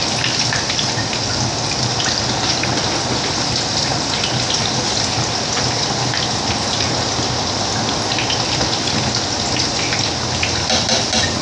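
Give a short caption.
Pork meat patties frying in oil in a pan: a steady sizzle with frequent small crackles and pops.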